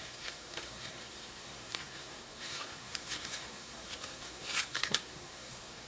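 Playing cards handled in a cardistry flourish: soft scattered clicks and slides as card packets are cut, turned and squared, with a quick cluster of sharper snaps about four and a half seconds in.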